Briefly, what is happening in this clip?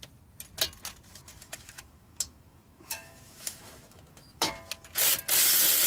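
Cordless electric ratchet with a 7/16 Allen socket running out a caliper bolt.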